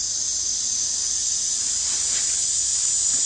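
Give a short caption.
Insect chorus.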